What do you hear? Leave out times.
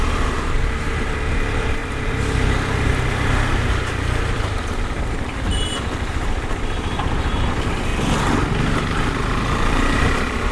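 KTM 390 Adventure's single-cylinder engine running under way, heard from the rider's seat with road and wind noise.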